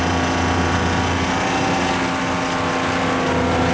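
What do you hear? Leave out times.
Softrak tracked harvester's diesel engine running loud and steady as the machine drives along.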